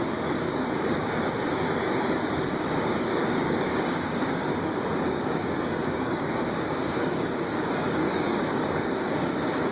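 Steady roar of blowing air from the heaters and fans of a bed bug heat treatment running.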